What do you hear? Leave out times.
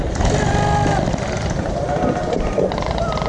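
Players shouting in the distance.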